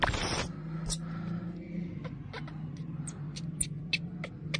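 Baby macaque giving one short harsh scream, then a run of small sharp clicks as it sucks and smacks on its fingers, over a steady low hum.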